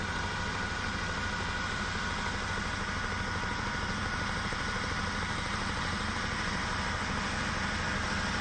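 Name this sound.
road roller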